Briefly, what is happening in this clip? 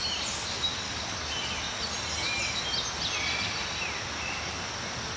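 Woodland ambience: small birds chirping briefly again and again over a faint, steady background hiss.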